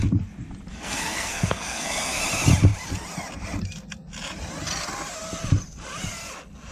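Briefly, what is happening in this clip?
Axial Capra RC rock crawler climbing between rocks: its electric motor and drivetrain whine, rising and falling in pitch with the throttle, mixed with frequent knocks and scrapes of the tyres and chassis against the rock.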